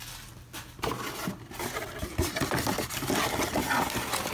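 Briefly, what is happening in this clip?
Bubble wrap and clear plastic bags of resin model parts crinkling and rustling as they are handled.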